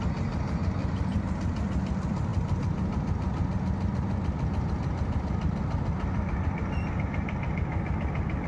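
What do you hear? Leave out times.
Marksan K-BOS MS1200 combine harvester running steadily while harvesting rice.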